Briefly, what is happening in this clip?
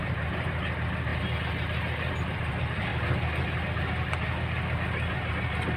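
Shaktimaan truck's diesel engine running steadily at idle, with no revving.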